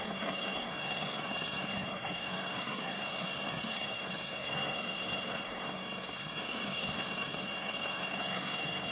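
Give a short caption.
Turbomeca Artouste IIIB turboshaft engine of an Aérospatiale SA 315B Lama helicopter running on the ground with the rotors turning: a steady high-pitched turbine whine over a constant rush.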